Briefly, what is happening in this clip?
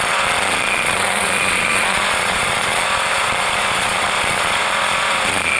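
Onboard sound of an Align T-Rex 500 electric RC helicopter in flight: the steady high whine of its brushless motor, gears and rotor. The pitch sags and recovers briefly several times as the rotor is loaded in 3D manoeuvres.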